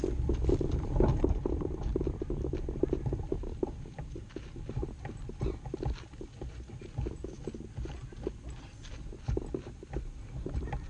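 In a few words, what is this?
wind noise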